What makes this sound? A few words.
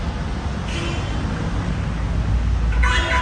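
budgie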